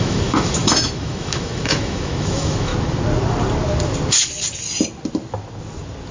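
Light clicks and clinks of a small metal lens cell and tools being handled and set down on a wooden block, a few separate taps with the loudest about four seconds in.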